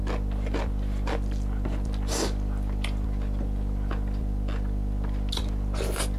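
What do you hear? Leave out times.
A person eating rice and chicken by hand: chewing with scattered wet mouth clicks and lip smacks, a few of them louder, over a steady low hum.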